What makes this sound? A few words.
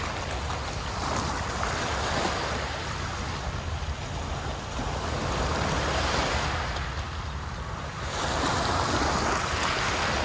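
sea waves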